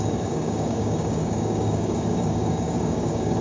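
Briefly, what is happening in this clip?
Outdoor air-conditioner condensing unit running with a steady low hum.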